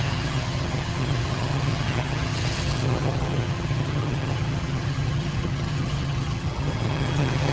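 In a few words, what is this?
fire engine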